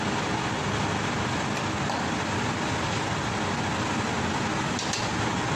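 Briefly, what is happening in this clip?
Commercial high-pressure gas wok burner running at full flame, a loud, steady rushing noise.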